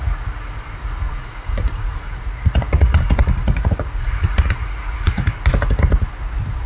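Typing on a computer keyboard: quick runs of key clicks starting about two and a half seconds in, with a short pause near the end.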